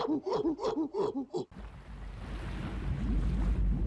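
A chimpanzee giving a fast run of rhythmic hooting calls, about four a second, which cut off about one and a half seconds in. Then a steady rush of water with a low bubbling underneath, growing slightly louder.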